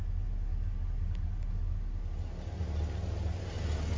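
1969 Chevrolet C10's 350 cubic-inch small-block V8 idling steadily just after being started, heard from the cab first and then at the open engine bay from about halfway on.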